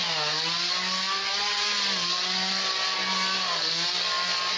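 Chainsaw running steadily while swung on a rope into a hedge. Its pitch dips briefly three times: about a third of a second in, about two seconds in and near four seconds.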